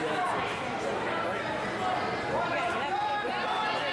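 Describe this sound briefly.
Crowd of spectators in a gymnasium talking and calling out over one another, with several voices overlapping throughout.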